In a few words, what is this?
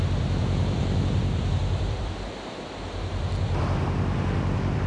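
ocean surf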